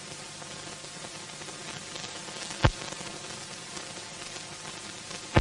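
Steady hiss and light crackle of an old silent newsreel's film soundtrack, broken by two sharp pops about two and a half seconds in and near the end.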